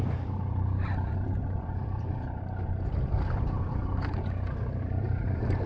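Fishing party boat's engine running with a steady low hum, under a constant hiss.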